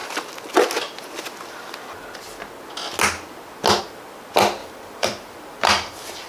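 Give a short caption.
Thick chocolate-brown fluffy slime being squeezed, pressed and poked by hand, giving sharp wet pops and clicks.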